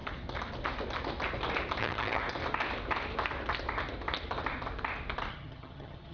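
Audience clapping, heard as a scatter of separate sharp claps rather than a dense roar, that dies away about five and a half seconds in.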